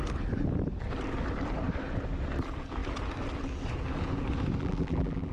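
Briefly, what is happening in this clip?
Wind rushing over an action-camera microphone as a mountain bike descends a loose gravel and dirt trail, with tyres rolling over the stones and the bike clicking and rattling over bumps.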